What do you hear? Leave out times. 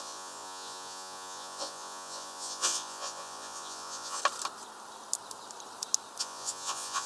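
Small tit pecking and scrabbling at a mesh bag of peanuts and on the wooden perches: irregular sharp taps and clicks, sometimes in quick runs.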